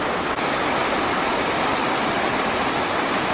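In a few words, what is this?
stream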